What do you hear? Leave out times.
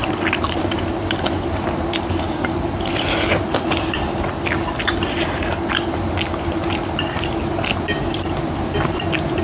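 Close-up chewing and slurping of a mouthful of Maggi instant noodles: wet, irregular mouth clicks and smacks.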